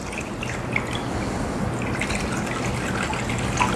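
Water poured from a glass pitcher into a glass baking dish, a faint steady trickle and splash as it fills the water bath around a covered flan pan.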